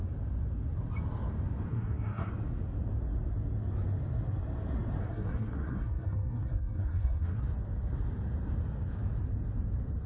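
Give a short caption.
Double-stack intermodal freight train of container well cars passing close by: a loud, steady rumble of steel wheels rolling on the rails.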